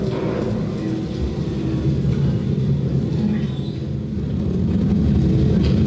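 Underwater hydrophone recordings played over loudspeakers as a live composition: a dense, loud low rumble with steady humming tones, swelling about four and a half seconds in.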